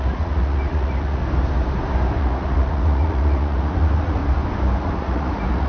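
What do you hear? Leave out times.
Road traffic noise on a city street: a steady wash of passing vehicles.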